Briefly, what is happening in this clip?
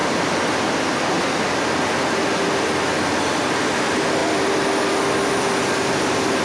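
Loud, steady roar of machinery on a gear-manufacturing shop floor.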